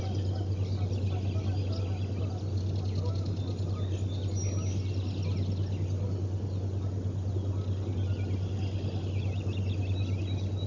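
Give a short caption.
Steady outdoor nest-cam ambience: a constant low hum with a rushing noise, and faint high bird chirps and trills scattered throughout.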